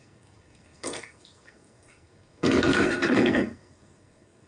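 Orange juice and tequila poured from a stainless steel cocktail shaker into a glass of ice, unstrained, splashing in two bursts: a short one about a second in and a longer one around three seconds in.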